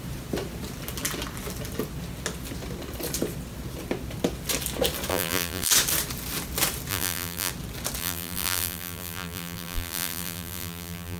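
Hands handling a Blu-ray steelbook case and its plastic wrapping: light crinkling and scattered small clicks, with one sharp click about halfway through.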